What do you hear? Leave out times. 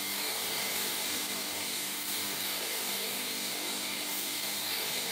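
Electric motor running a water-fed grinding wheel steadily while a piece of buffalo horn is pressed against it, a constant motor hum under a grinding hiss.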